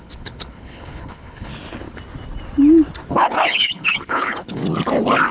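A few faint clicks, then from about three and a half seconds in a run of loud, harsh animal sounds in quick irregular bursts.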